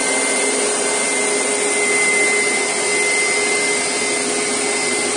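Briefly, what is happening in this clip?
Hoover SteamVac upright carpet cleaner running steadily as it is pushed over a rug: an even motor and suction noise with a steady high whine.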